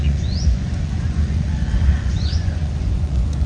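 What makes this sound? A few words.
bird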